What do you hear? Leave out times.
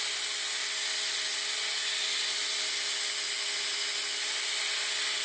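Belt grinder running steadily with a steel push-dagger blade held against the abrasive belt, grinding the bevels: a continuous hiss with a steady motor hum beneath it.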